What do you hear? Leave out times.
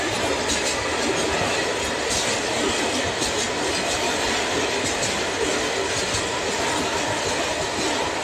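Container freight train rolling past close by: the steady rolling noise of steel wheels on rail, with repeated clicks as the wagons' wheels cross rail joints.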